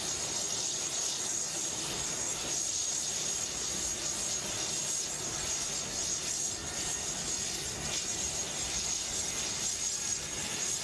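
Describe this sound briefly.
Sikorsky S-97 Raider compound helicopter's turboshaft engine running on the ground as its coaxial rotors spin up: a steady turbine rush and whine.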